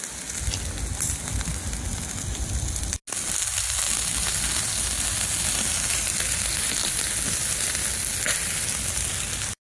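Shashlik, skewered marinated meat, sizzling over hot coals: a steady, hissing sizzle with scattered sharp crackles, broken by a brief cut about three seconds in.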